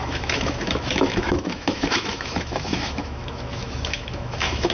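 A cardboard shipping box being opened and its flaps and inner cardboard handled: irregular crackles, scrapes and rustles, with one sharper snap about a second in.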